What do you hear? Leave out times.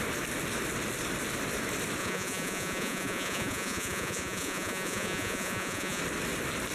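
Loud, steady rain falling.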